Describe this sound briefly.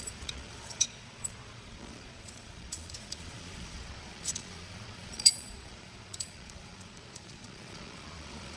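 Chrome sockets, a socket extension and a long-handled wrench clinking and clicking as they are handled and fitted together, a scatter of sharp metallic clinks over a steady low hum.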